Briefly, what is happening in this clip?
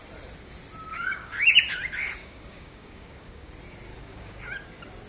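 Cockatiel whistling and chirping: short warbling phrases with pauses between them.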